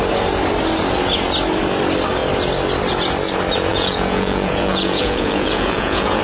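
Loud, steady outdoor rushing noise, heaviest and deepest at the low end, with a faint steady hum in it. Small birds chirp briefly now and then in the middle.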